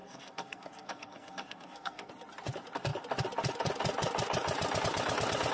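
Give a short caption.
Diesel generator starting.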